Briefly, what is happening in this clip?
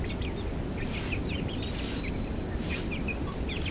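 Young Aseel chicks peeping, many short high cheeps one after another, over a steady low background noise.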